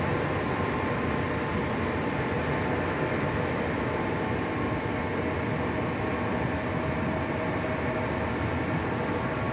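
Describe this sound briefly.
Metre-gauge work train running along the track, heard from aboard the hauling vehicle.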